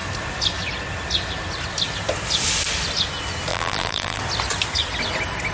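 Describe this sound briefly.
Outdoor pond-side ambience: small birds chirping over and over in short, high, falling notes, over a thin steady high tone and a low rumble.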